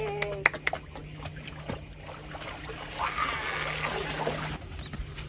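Water splashing and sloshing in an above-ground frame pool as a small dog paddles and is lifted out of the water, with a brief burst of splashing and dripping about three and a half seconds in.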